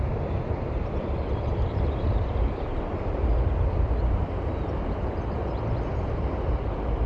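River water flowing steadily, a constant rushing noise with a low rumble underneath.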